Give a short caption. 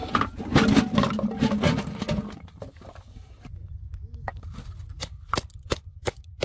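Plastic bottles clattering out of an aluminium pot onto grass.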